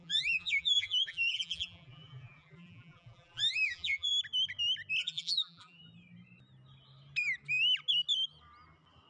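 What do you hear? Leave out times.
Oriental magpie-robin (kacer) singing.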